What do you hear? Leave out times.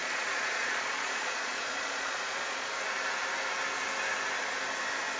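Handheld hair dryer blowing steadily at close range onto a window screen, a constant rushing hiss with a faint steady motor hum, heating a heat-activated screen patch to bond it.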